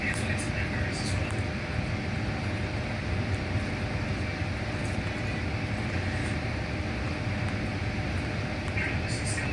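A steady low rumble with faint, indistinct voices and a few light ticks.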